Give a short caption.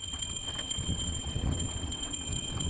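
Handlebar trail bell on a mountain bike ringing continuously as it is shaken over the rough trail, with the rumble of tyres on dirt and wind on the microphone underneath.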